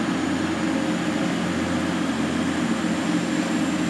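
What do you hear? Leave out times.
Class 185 diesel multiple unit pulling away under power, its Cummins diesel engines giving a steady drone.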